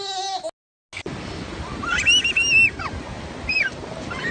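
A baby's laugh, cut off after about half a second; then surf washing up a beach as a steady rush, with a few short high-pitched squeals over it.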